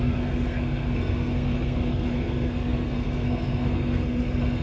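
Engine of the vehicle carrying the camera running steadily, heard from inside its cab as a constant low hum and rumble.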